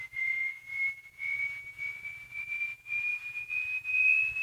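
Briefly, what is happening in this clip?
Sine-wave frequency sweep played into an RCA STS-1230 speaker cabinet through an exciter for a cabinet-resonance test: a faint pure tone gliding slowly and steadily upward in pitch.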